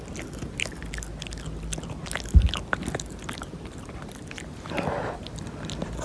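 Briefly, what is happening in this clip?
Toy poodle puppy gnawing a hard dental scaling chew: faint, irregular crunches and clicks of its teeth on the chew.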